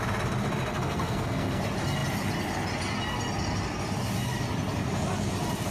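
Big Thunder Mountain Railroad mine-train roller coaster running on its track through a tunnel: a steady loud rumble of wheels and rushing air, with one short sharp clack near the end.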